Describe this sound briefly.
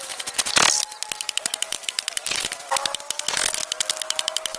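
A small hatchet chopping rapidly into a palm tree log, a dense run of sharp knocks.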